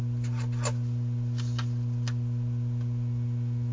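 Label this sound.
electrical hum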